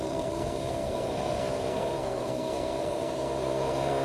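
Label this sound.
dirt bike engine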